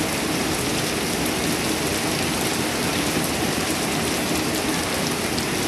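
Heavy rain pouring steadily onto a pond and a wooden deck, a dense even hiss with faint drops ticking close by.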